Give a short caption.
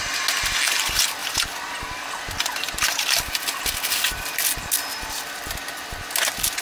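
Irregular metallic clicks, clinks and rattles of hands working on a metal computer case and its parts, in quick clusters with short gaps.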